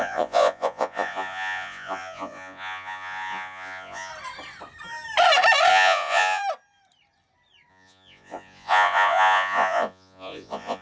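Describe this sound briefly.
Gamefowl roosters crowing.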